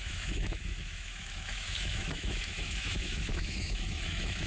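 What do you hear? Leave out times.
Toyota Land Cruiser KDJ 120's diesel engine pulling the vehicle slowly up a steep dirt slope, its tyres crunching over loose dirt and stones.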